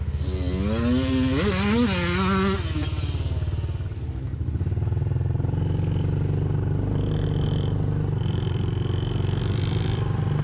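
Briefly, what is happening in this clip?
Mini dirt bike engines running under a steady low drone.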